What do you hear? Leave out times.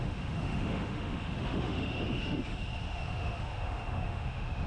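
Steady wind rumble and road noise from riding a bicycle along a road with traffic.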